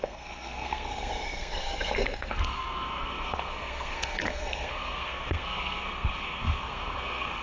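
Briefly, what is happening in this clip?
Underwater sound heard through a submerged action-camera housing.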